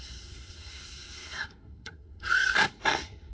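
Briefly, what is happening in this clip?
Power drill driving screws to fix a sign to a wooden post.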